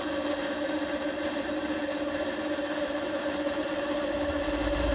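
Home-built mini mill's drill spindle running steadily at a set 900 rpm: an even hum with a steady whine above it. A low rumble joins near the end as the quill lever is pulled to start drilling.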